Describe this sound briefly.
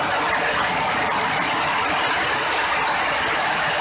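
Engine-driven coffee huller running steadily while hulling dried parchment coffee, a loud, unbroken mechanical noise that does not change.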